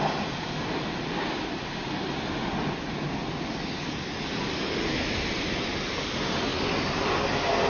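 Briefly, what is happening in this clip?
Steady hiss of a self-serve car wash's high-pressure wand spraying soapy water onto a car's hood and front bumper.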